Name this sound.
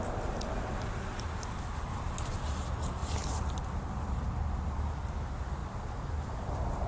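vehicle engine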